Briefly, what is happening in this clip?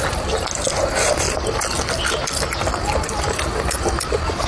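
Wooden chopsticks clicking and scraping against a metal brass bowl as dry-mixed noodles are stirred and lifted, giving many short, sharp ticks.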